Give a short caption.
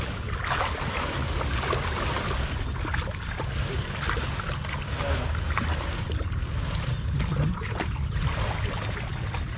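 Water splashing and sloshing in a canal, with many short irregular splashes over a steady low hum.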